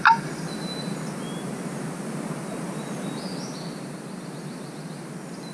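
The last two notes of a rapid series of hen-turkey yelps on a hunter's turkey call, each note dropping in pitch, stopping a moment in; then still woods with a few faint, distant songbird chirps.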